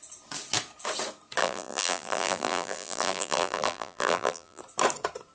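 Clear plastic packaging crinkling and crackling as hands work small parts out of a blister tray: an irregular run of sharp crackles starting about half a second in, the loudest a little under four and a half seconds in.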